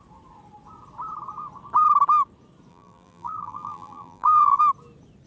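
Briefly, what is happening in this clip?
Zebra dove (perkutut) cooing.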